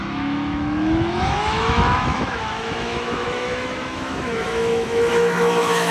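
Drag-race car launching and accelerating hard down the strip, its engine note climbing steeply with a brief dip about two and a half seconds in, like a gear change, then holding high.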